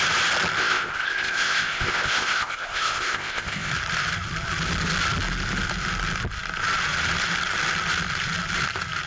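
Speedboat engines running at speed close under a waterfall, loud and steady, mixed with the roar of falling water and spray and wind buffeting the microphone.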